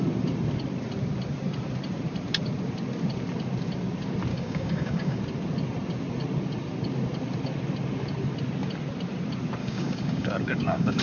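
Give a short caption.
Steady low road and engine noise inside a car driving slowly on a snow-covered road.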